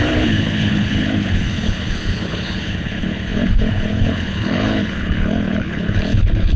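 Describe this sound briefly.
Motocross bike engine under race load, repeatedly revving up hard and dropping back as the rider works the throttle and gears, heard from a helmet camera.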